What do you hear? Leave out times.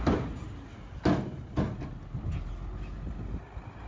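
Dump truck's diesel engine running hard.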